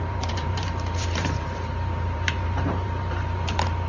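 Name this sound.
paper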